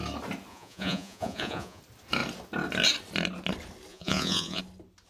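Domestic pigs grunting in a run of short, separate grunts, about two a second, one pig right up at the microphone with its snout.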